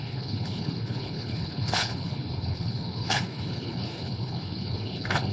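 Three sharp slaps from a Marine silent drill platoon's rifle drill, hands striking and catching the rifles in unison, spaced about one and a half to two seconds apart over a steady high-pitched outdoor background.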